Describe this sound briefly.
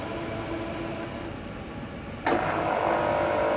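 GenScript AmMag SA magnetic-bead purification instrument running.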